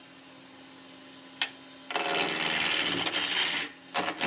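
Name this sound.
wood lathe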